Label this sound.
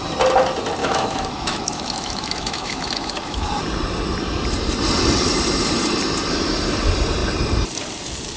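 frying pan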